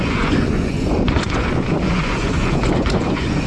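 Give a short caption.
Mountain bike riding fast down a packed-dirt trail: steady wind rush on the microphone over the tyres rolling on dirt, with scattered rattles and clicks from the bike over bumps.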